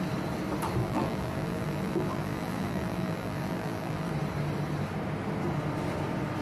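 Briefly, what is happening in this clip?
Injection molding machine running through its cycle.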